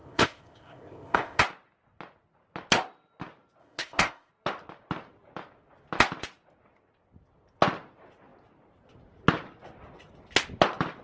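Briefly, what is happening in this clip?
Pistol shots from several shooters firing at once along a range's firing line.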